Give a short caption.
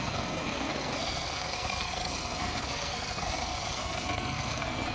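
Engine-driven homemade circular sawbench running, its large blade ripping through logs and boards. The running noise is steady and loud, and its tone changes abruptly a few times.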